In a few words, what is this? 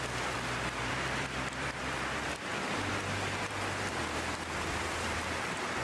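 rain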